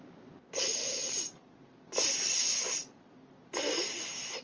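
A person hissing a sustained "s" three times, each about a second long with short gaps, the third a little softer, with a wooden popsicle stick held between the front teeth. This is a speech-therapy exercise for an interdental S: the stick only keeps the tongue from pushing between the teeth, so the tongue stays behind the upper front teeth.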